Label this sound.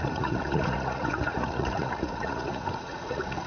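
bubbling water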